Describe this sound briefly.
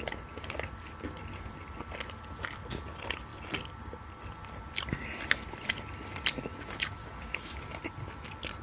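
Close-miked chewing and mouth sounds of a man eating curry chicken with his fingers: soft, irregular smacks and small clicks. A faint steady high hum sits underneath.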